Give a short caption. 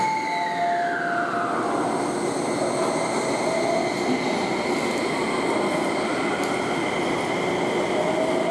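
Keio 5000 series electric train pulling out of an underground station, its motors whining in tones that rise in pitch as it accelerates, over the steady running noise of wheels on rail.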